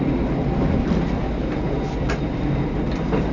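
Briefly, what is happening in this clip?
A Mariazellerbahn narrow-gauge train running along the line: a steady rumble of wheels on track.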